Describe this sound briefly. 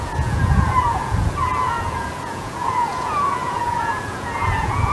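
A large flock of gulls calling over the river, many short overlapping cries one after another, with an irregular low rumble beneath.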